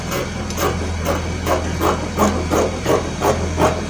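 Scissors snipping through doubled Ankara fabric: a steady run of about ten cuts, two to three a second, as a pattern piece is cut out along marked lines.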